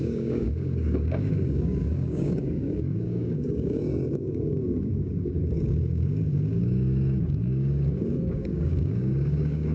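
Demolition derby car's engine revving up and down over and over as it drives, heard close from over the open engine bay, with other derby cars' engines revving at the same time. A few short knocks and clanks break through, one near the end.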